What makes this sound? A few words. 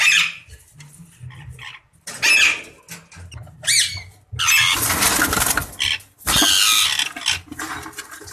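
parakeet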